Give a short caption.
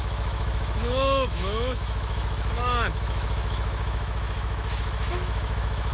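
Truck engine idling, a steady low drone that does not change.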